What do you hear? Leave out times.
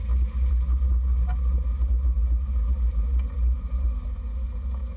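Wind buffeting and road noise at a camera mounted under a lifted Jeep Cherokee's front suspension while it drives, a heavy low rumble.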